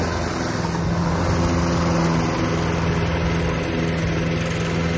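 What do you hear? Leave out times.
Toro ProStripe 560 walk-behind rotary mower's petrol engine running steadily at cutting speed while mowing grass, growing a little louder and softer as the mower goes back and forth across the lawn.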